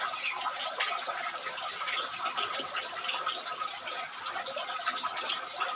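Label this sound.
ambient noise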